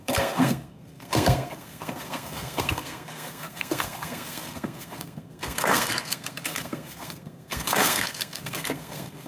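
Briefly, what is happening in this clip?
A cardboard shipping box being opened by hand: a knife slicing through packing tape, the flaps pulled open and the cardboard rustling and scraping, in irregular bursts with a few sharp knocks.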